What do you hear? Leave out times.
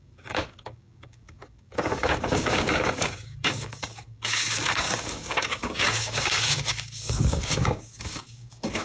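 Clear plastic packaging bags crinkling and tearing in hand as a wrapped headset and its coiled cable are handled, in irregular crackly handfuls with a couple of short pauses.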